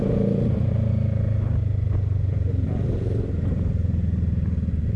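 Parallel-twin sport motorcycle engine running at a steady cruise in low gear, heard from the rider's seat over wind noise, dipping briefly about three and a half seconds in.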